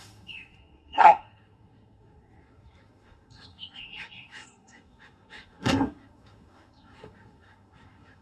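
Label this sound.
dog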